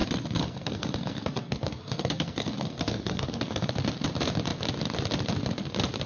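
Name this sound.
fireworks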